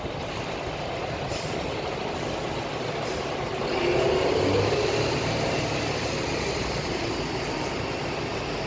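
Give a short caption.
Wind on the microphone over the running noise of heavy vehicles in a truck yard.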